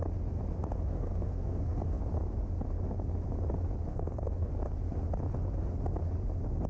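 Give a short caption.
Wind buffeting the microphone of a bass boat running at speed over rough, choppy water, over the steady low drone of its outboard motor, with frequent knocks of the hull on the chop.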